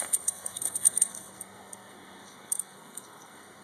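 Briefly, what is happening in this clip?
Dog digging and rooting with its nose and paws in loose dirt at a mole hole, making quick scratching and rustling in a few spells, with quiet between them.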